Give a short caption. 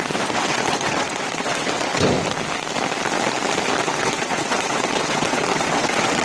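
Heavy rain pouring steadily onto paving and puddles.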